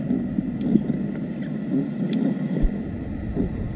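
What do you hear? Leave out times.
Underwater noise picked up by a diver's camera in its housing: a steady low rush of water with many scattered sharp clicks and knocks.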